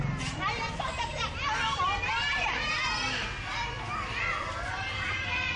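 Children's high voices shouting and calling out over one another as they play outdoors.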